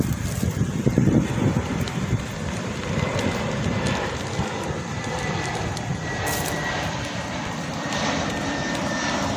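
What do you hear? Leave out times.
Jet airliner passing overhead.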